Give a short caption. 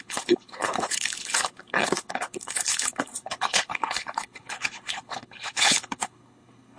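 Plastic shrink-wrap and packaging crinkling and tearing as a sealed trading-card hobby box is cut open with a box cutter, and its packs are pulled out and handled. Irregular crackles and sharp snaps throughout.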